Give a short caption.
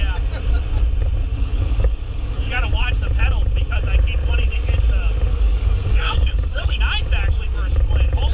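Cabin sound of an air-cooled VW Beetle's flat-four engine pulling the car along, a steady low rumble.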